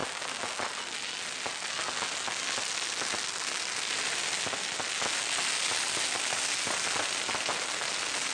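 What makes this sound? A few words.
firecrackers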